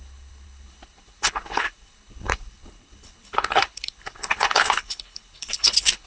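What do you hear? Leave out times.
Hands handling small plastic parts and a screwdriver while assembling a speaker terminal block and wired enclosure: scattered clicks and taps.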